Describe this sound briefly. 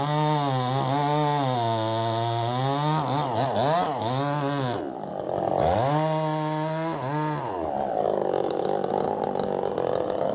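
Two-stroke petrol chainsaw ripping lengthwise along a curved rambutan log, its engine pitch wavering and sagging and climbing back again several times as the chain bites into the wood.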